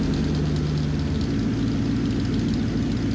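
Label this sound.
truck engine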